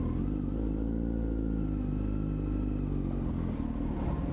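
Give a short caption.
Kawasaki Z900's inline-four engine running at low revs as the motorcycle rolls slowly.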